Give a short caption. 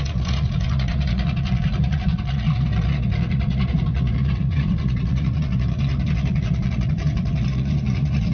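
1970 Dodge Coronet's 440 Six Pack V8 idling steadily through open exhaust cutouts, a loud, even low rumble.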